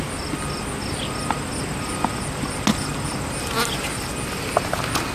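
A horse licking and mouthing a salt block, with scattered soft clicks from its lips and teeth and one sharp click about halfway through. Behind it, a steady high-pitched insect chirping.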